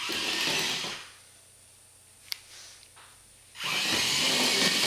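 Small geared DC drive motors of an Arduino robot car whirring in two bursts, one about a second long and a longer one of about two seconds near the end, as the robot drives and turns on wooden floorboards. A single sharp click falls between the bursts.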